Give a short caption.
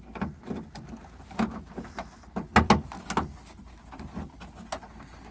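Scattered clicks and knocks of a door lock cylinder and hands working inside a pickup truck's door as the cylinder is fitted into its hole.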